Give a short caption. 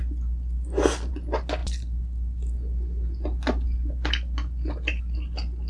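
Close-miked chewing of soft, wet food.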